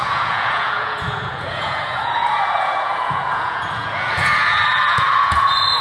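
Volleyball rally in a large sports hall: several sharp thuds of the ball being struck, over a steady din of players' and spectators' voices that swells into shouting near the end as the point is won.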